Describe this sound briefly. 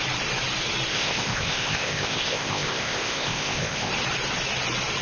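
Loud, steady rushing of water from a waterfall, an even hiss that does not change.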